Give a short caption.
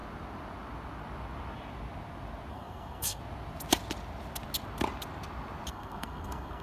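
Tennis serve on a hard court: a brief swish.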